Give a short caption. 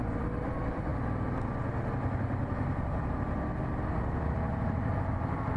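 Hino Blue Ribbon City Hybrid diesel hybrid bus driving, heard from inside the cabin: a steady rumble and road noise.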